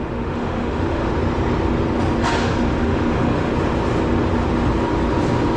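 Steady mechanical hum of a running machine, with several held tones, growing slightly louder, and one short sharp sound about two and a half seconds in.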